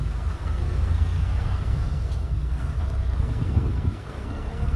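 Car driving on an unpaved dirt track: a steady low rumble of engine and tyres.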